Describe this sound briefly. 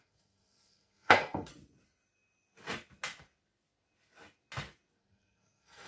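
Freshly baked loaves being turned out of metal loaf tins onto a wire cooling rack: about ten separate knocks and clunks of tins and crusty loaves.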